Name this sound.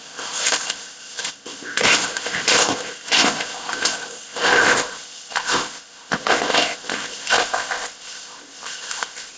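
breaking wood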